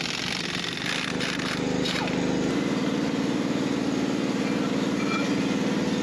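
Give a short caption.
Air impact wrench working a tractor's front wheel nuts.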